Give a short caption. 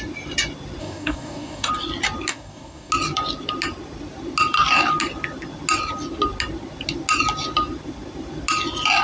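Metal spoon whisking milk and yogurt starter in a porcelain bowl, clinking against the bowl's side.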